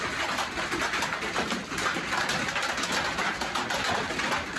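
Heavy rain on a corrugated metal roof overhead: a loud, dense, steady patter of countless small hits.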